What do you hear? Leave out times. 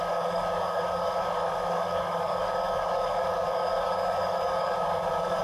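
Electric motors and propellers of a hovering multirotor drone, heard from its own onboard camera: a steady, loud whine with low tones that drift up and down as the motors adjust.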